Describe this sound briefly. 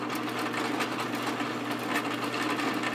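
Scattered clicks and knocks of metal parts and tools being handled.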